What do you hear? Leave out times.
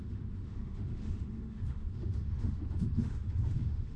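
Iveco Urbanway 12 Hybrid city bus running.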